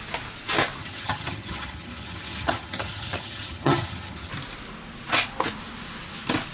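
Hands brushing and tapping on a non-slip mesh rug gripper pad and handling a terry towel on it: scattered soft rustles and light taps, the sharpest tap about four seconds in and another a second and a half later.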